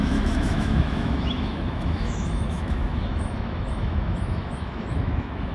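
Steady outdoor background rumble and hiss, with a run of five faint, short high chirps in the middle.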